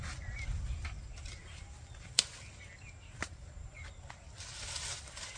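Rustling of bitter-gourd vines and leaves being handled, with a sharp snap about two seconds in and a smaller one a second later, and faint bird chirps.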